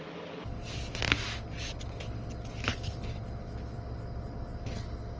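A steady low hum, vehicle-like, that starts about half a second in, with a few short rustles or taps, the loudest about a second in.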